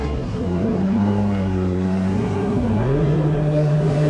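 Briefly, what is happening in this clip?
Jet ski engine running under throttle with wind and water rushing past.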